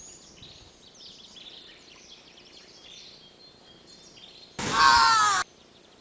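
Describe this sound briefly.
Small birds singing and twittering in quick, high chirps.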